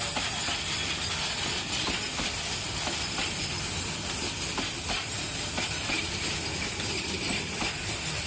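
Heavily loaded metre-gauge covered goods wagons rolling slowly past close by: a steady rumble of steel wheels on the rails, broken by irregular clacks and knocks as the wheels cross the rail joints.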